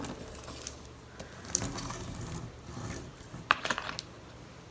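Small toy plane with tiny plastic wheels rolled and tapped across paper on a tabletop: faint light scraping with scattered small clicks, the sharpest click a little before four seconds in.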